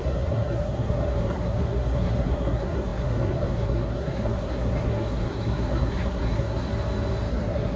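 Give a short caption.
Menzi Muck spider excavator running steadily, a low diesel rumble with a steady high whine held over it as the machine swings its boom and legs.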